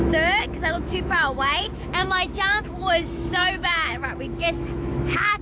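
A girl talking to the camera, over a steady low hum.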